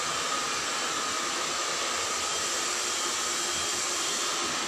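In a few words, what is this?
hair dryer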